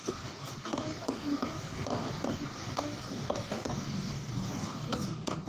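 Sharp irregular knocks, about two a second, from a piece of brick tapping on the plastic lid of a 12-volt Eastman lead-acid battery, seating the cover along its seam. A faint steady whine runs underneath.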